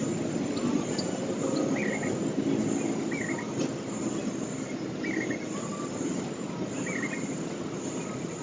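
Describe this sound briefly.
Outdoor insect chorus: a steady high chirring that pulses rapidly.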